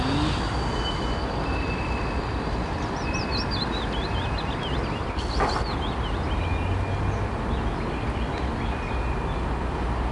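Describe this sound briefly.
Steady hum of distant road traffic heard from high above.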